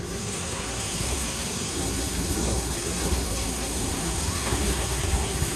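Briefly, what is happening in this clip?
Steady background rumble and hiss.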